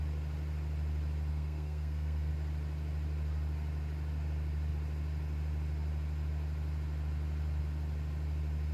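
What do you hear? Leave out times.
Diesel engine of a stopped passenger train idling with a steady low hum.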